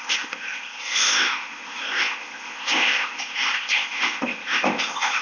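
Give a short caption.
Close-up chewing of frozen ice cake and a pink biscuit: a quick run of crisp crunches with short pauses between mouthfuls.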